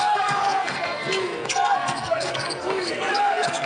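Court sound of a college basketball game in an arena: a basketball dribbled on the hardwood floor, with short sneaker squeaks and voices over a steady crowd background.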